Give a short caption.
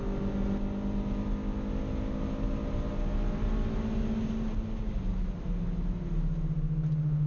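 1990s Honda Civic's engine heard from inside the cabin, driven hard around a circuit.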